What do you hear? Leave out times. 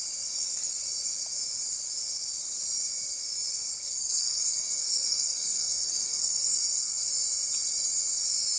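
Night chorus of insects: a dense, steady high buzzing.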